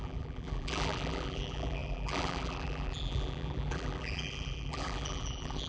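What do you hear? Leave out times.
Badminton doubles rally.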